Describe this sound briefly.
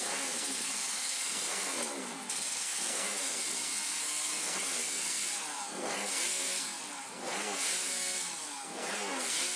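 Grasstrack motocross bike with a Kawasaki Ninja two-stroke engine, running through its exhaust.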